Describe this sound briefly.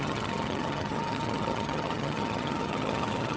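Fiat Cinquecento engine idling steadily while it warms up to operating temperature, heard up close in the engine bay, with a thin steady high whine over it.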